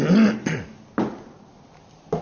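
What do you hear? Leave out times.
A brief wordless vocal sound with a wavering pitch.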